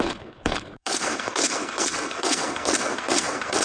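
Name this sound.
rifle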